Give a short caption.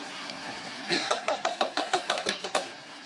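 Grated parmesan being tipped from a plastic tub into a steel Thermomix bowl.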